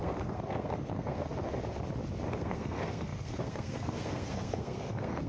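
Strong wind buffeting the microphone over rough storm surf breaking on a rock boulder seawall, with a wave crashing against the boulders about three seconds in.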